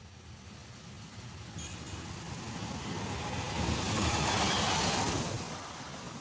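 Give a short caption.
Diesel-hauled passenger train approaching and passing close by.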